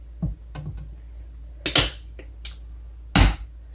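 Kitchen utensils knocking: a metal spoon and a plastic honey bottle against a stainless steel mixing bowl, four short separate clicks and knocks, the loudest about three and a half seconds in.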